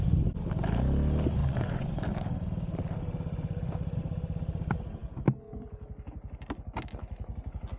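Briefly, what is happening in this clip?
Small Honda motorbike engine running with wind rush while riding along the road.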